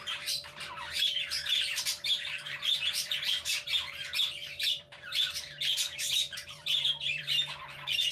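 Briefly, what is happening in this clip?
A flock of budgerigars chattering and chirping without a break, many birds calling over one another.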